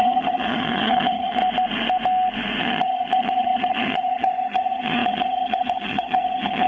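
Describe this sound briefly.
Morse code from the FAV22 French Navy shortwave station on 6825 kHz, heard through a software-defined radio receiver: a single steady beep keyed on and off in dots and dashes over radio hiss and static.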